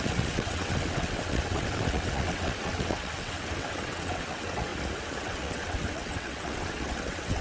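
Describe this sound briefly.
Steady rain falling on leafy foliage: an even, continuous hiss with a low rumble underneath.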